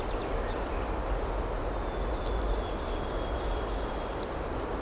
Utena, Lithuania, electro-sonic forest
electro-sonic atmospheres in a forest. captured with conventional microphones and electromagnetic listening antenna Priezor
3 May 2018, ~16:00